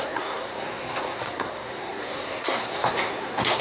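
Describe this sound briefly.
Cardboard box scraping and tapping on a tile floor while kittens paw and scratch at it: scattered light scratches and taps.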